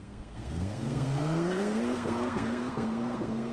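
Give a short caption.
Classic Ford cars, among them Mk1 and Mk2 Escorts, accelerating hard away one after another. Each engine's pitch climbs as it revs up, drops at a gear change and climbs again, several times over.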